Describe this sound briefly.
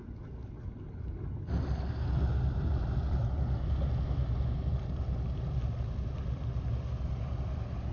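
Twin MerCruiser 6.2 V8 inboards of a Cruisers 340 Express running at slow harbour speed, a steady low rumble.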